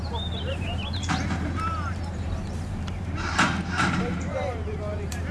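Men's voices calling out over the steady low drone of a World War II armored vehicle's engine, with one sharp crack a little past the middle.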